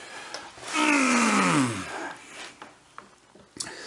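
A man's wordless voice, one drawn-out sound of effort about a second long that slides steadily down in pitch, while he turns a heavy manual transmission around on a workbench; a few faint knocks of the gearbox and cardboard being handled sit around it.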